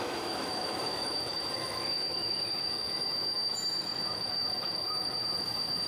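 Narrow-gauge Kurobe Gorge Railway trolley train's wheels squealing against the rails as it rounds a sharp curve: one steady high-pitched squeal that sets in just after the start, over the even running noise of the open car on the track.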